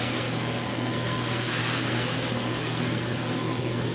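Granulated sugar poured from a bag into a plastic measuring cup, a soft grainy hiss, over a steady low hum.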